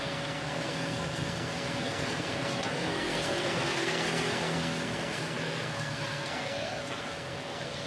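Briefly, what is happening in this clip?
Steady background street traffic with a low hum and a murmur of voices.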